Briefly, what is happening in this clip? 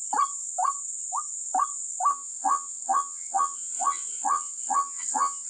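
White-breasted waterhen (ruak-ruak) calling.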